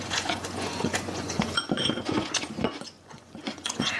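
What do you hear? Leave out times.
Eating sounds: chewing and biting into braised pork backbone meat held on the bone, with many short clicks of chopsticks and utensils against ceramic bowls and plates.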